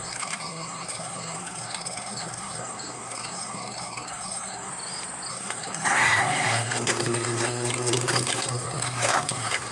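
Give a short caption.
Insects chirping steadily outdoors: a rapid, even pulsing chirp over a continuous high whine.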